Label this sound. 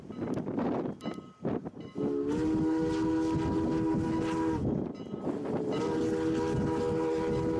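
steam locomotive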